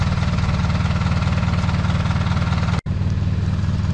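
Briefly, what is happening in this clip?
Vehicle engine idling steadily, an even low hum with no revving.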